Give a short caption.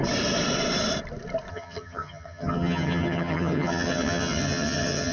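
A scuba diver breathing through an Atomic regulator: a short hiss on each inhalation.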